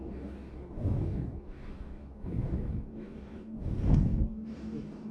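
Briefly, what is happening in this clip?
Heavy, irregular breathing close to the microphone.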